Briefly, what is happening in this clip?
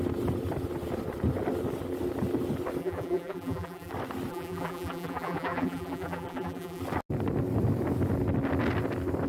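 A 75-horsepower speedboat's outboard motor running steadily at cruising speed, a steady hum under the rush of water against the hull, with wind buffeting the microphone.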